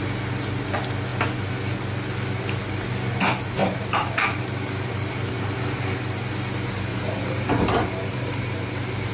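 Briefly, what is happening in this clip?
Steady electrical hum of a portable induction cooktop running under a pan of simmering chicken gravy.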